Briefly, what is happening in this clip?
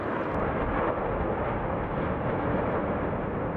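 Volcanic eruption venting.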